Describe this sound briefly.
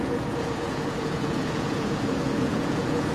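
First-generation diesel multiple unit (a Class 127/114 hybrid) running past at low speed, its diesel engine giving a steady hum with one held whining tone. A few faint clicks are heard along the way.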